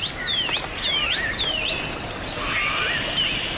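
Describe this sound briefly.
Birds calling.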